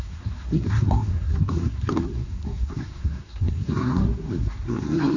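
Two puppies play-fighting, growling and snarling at each other continuously, with a few short higher-pitched cries about a second in and again near the end.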